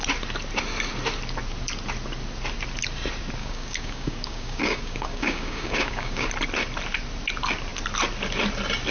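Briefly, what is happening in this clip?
Close-miked chewing and biting of an omelette with tomatoes wrapped in lavash flatbread and eaten by hand, with many sharp mouth clicks.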